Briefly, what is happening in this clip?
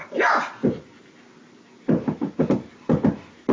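Pugs barking during rough play: a few single barks.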